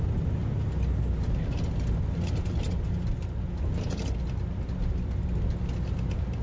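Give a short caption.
Car driving slowly.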